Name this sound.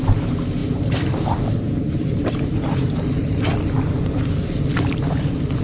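footsteps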